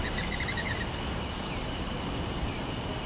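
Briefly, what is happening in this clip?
Steady rumble of road traffic.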